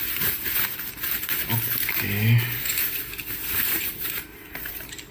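Thin plastic packaging bag crinkling and rustling as it is handled and pulled off a metal stand. It goes quieter near the end, and a brief low voice-like hum sounds about one and a half seconds in.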